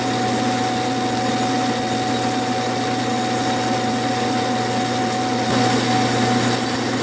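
Clausing metal lathe running steadily as it turns brass bar stock, with a constant whine from the machine. The sound grows a little louder about five seconds in.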